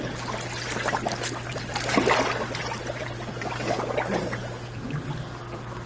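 Water lapping and trickling faintly in an above-ground pool as a swimmer moves, over a steady low hum.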